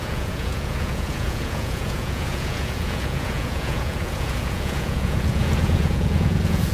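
A train ploughing through deep snow: a steady, heavy rushing rumble as the thrown snow blasts past, with wind buffeting on the microphone. It grows louder about five and a half seconds in.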